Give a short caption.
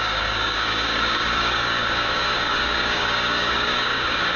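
Go-kart engine running hard, its pitch rising and falling again and again as the kart accelerates and lifts off around the corners of a wet track.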